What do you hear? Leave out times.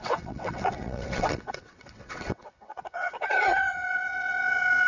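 Chickens clucking with short irregular calls, mixed with scuffling and knocks close to the microphone.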